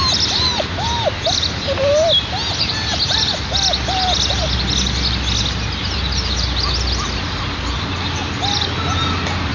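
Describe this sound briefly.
Four-week-old Alaskan Malamute puppies giving a string of short, squeaky yips and whimpers while they play-fight.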